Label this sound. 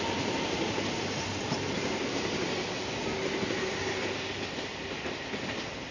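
electric train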